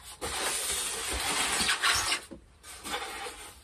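Rustling and rubbing of styrofoam packaging as parts are pulled out of a foam shipping box. It starts sharply, runs loud for about two and a half seconds, then goes on more softly in short scrapes.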